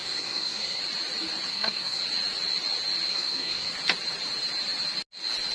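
Steady high-pitched drone of night insects, with one light click about four seconds in and a brief moment of dead silence near the end.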